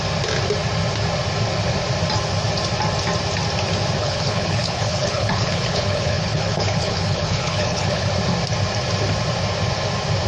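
Garlic, green chillies, dried red chillies and panch phoron sizzling steadily in hot oil in a steel pot, with light scattered taps of a wooden spatula stirring, over a steady low hum.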